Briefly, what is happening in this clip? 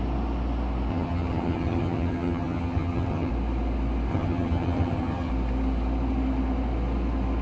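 Caterpillar mini excavator's diesel engine running.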